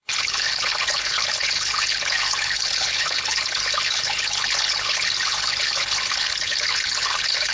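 Water trickling steadily with a fine crackle, cutting in abruptly just after the start.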